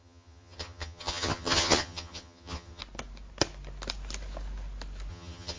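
Coffee-bean bag crinkling as it is handled: a run of sharp crackles starting about half a second in, loudest around the middle, thinning out later. A steady low hum comes in under the last two seconds.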